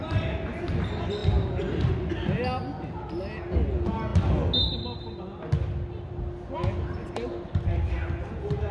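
Basketball being dribbled and bouncing on a hardwood gym floor, with spectators' voices echoing in the hall and a brief high tone about four seconds in.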